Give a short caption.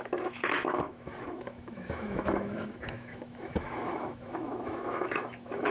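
Earrings and other small hard objects clinking, tapping and clattering as they are handled and rummaged through, with a faint steady hum underneath.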